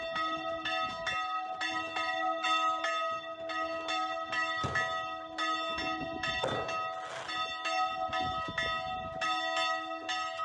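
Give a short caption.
Church bells ringing continuously, struck over and over so that the tones overlap into a sustained peal.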